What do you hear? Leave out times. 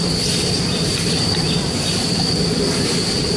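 Steady high-pitched insect drone, a cricket or cicada-type trill, over a low hum, with a few faint ticks.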